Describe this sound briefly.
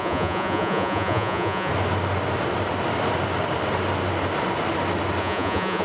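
A diesel locomotive, of the red-and-grey JR Freight DF200 type, hauling a passenger train slowly past along a station track.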